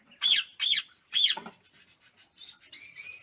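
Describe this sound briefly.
Rose-ringed parakeets calling.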